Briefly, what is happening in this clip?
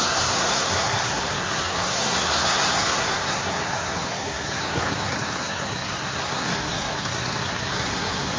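Heavy rain and rushing floodwater splashing around the vehicle, a steady loud wash of noise, with the vehicle's engine running low underneath, picked up by a phone held out of the cab window.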